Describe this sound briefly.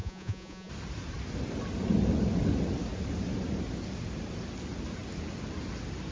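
Thunder rumbling over steady rain.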